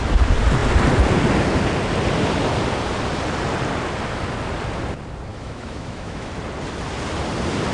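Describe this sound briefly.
Sea waves breaking and washing up a sandy beach, with wind buffeting the microphone.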